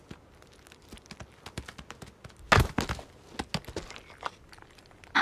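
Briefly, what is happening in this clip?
Rutting male markhor on a rocky cliff.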